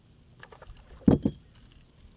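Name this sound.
trolling motor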